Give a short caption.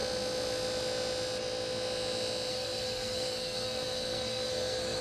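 Hydraulic pump of a boat lift trailer running steadily while it raises the lift.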